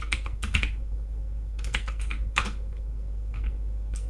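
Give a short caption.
Computer keyboard typing.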